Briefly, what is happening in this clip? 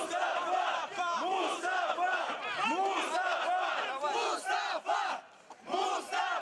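A large crowd shouting and calling out together, many raised voices overlapping.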